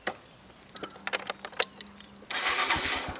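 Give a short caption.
Keys jingling and clicking at the motorcycle's ignition.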